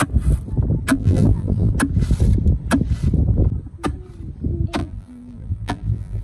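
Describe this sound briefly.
Long wooden pestle pounding maize in a wooden mortar.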